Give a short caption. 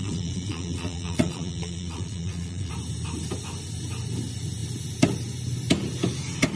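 Oxy-fuel cutting torch hissing steadily as it cuts through steel plate.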